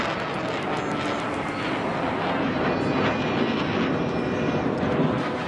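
Fighter jet flying overhead: a steady, loud jet-engine roar.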